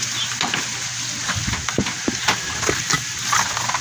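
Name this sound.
pigeon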